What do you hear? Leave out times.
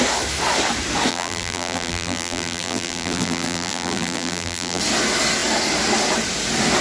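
Water spray hissing steadily onto a car's body, rinsing dirt and road salt off the paint, with the hiss wavering and sputtering as the spray moves across the panels.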